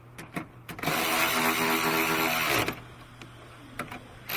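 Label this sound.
cordless ratchet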